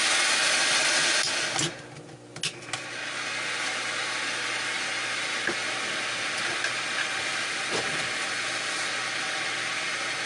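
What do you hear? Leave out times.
A 12 V 150 W car heater fan running with a steady rush of air.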